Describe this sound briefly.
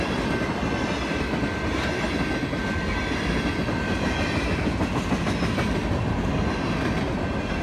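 Freight cars (tank cars and covered hoppers) rolling past at speed: a steady loud rumble of steel wheels on rail with rhythmic clickety-clack over the rail joints. A thin steady high-pitched tone runs over it.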